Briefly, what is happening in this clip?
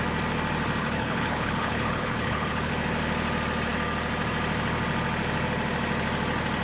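Orange compact tractor with a front loader, its engine running steadily.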